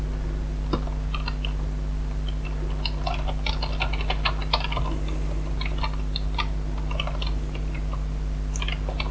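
Typing on a computer keyboard: quiet keystroke clicks in irregular runs, busiest in the middle and again near the end, over a steady low hum.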